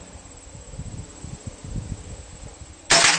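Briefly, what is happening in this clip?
Scattered handling knocks and rustles.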